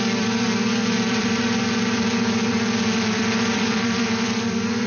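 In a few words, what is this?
drone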